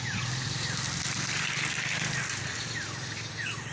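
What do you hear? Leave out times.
Level-crossing boom barrier being lowered.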